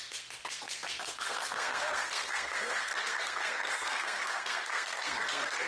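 Studio audience applauding: separate claps at first, filling out into steady applause about a second in.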